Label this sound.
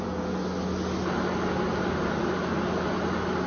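skid steer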